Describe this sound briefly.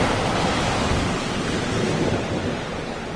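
Ocean waves.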